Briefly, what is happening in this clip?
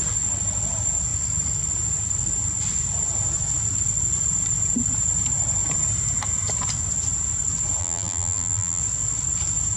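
Insects droning in one steady high-pitched tone, with a few faint clicks.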